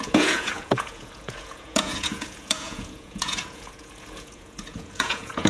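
Metal spatula scraping and knocking against the sides and base of an aluminium pressure cooker as onions and tomatoes are stirred, in irregular strokes every half second or so. Underneath, the onions and tomatoes fry with a light sizzle.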